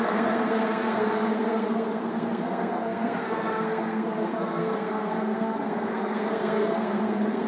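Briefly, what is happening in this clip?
A pack of BriSCA F2 stock cars racing round a short oval, several engines at once revving up and falling back as the cars lap and pass, their pitches rising and falling over one another.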